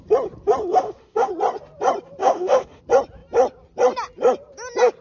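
A dog barking over and over, about three short barks a second, each bark rising and falling in pitch.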